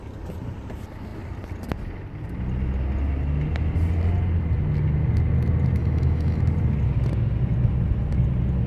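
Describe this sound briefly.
Car engine and road noise heard from inside the cabin.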